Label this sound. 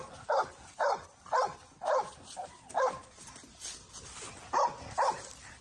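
dog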